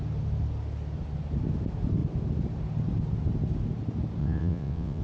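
Steady low rumble of wind buffeting the microphone, rising and falling in gusts.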